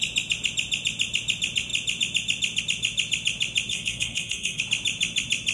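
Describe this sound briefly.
Guinea pig chirping, a rare vocalization.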